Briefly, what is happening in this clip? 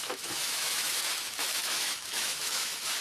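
Clear plastic bag rustling and crinkling as it is pulled off a cylinder vacuum cleaner.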